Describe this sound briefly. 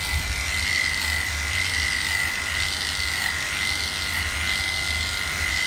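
Electric dog-grooming clippers, a number 10 blade under a slip-on comb, running with a steady high whine as they clip through a dog's curly coat.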